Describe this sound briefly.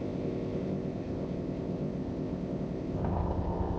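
In-cockpit noise of an A-10 Thunderbolt II in flight: a loud, steady drone of its twin TF34 turbofan engines and airflow, with a steady hum over a low rumble.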